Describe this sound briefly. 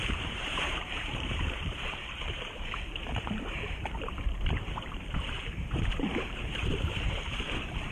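Water rushing and splashing along a sea kayak's hull as it paddles and surfs wind-driven chop.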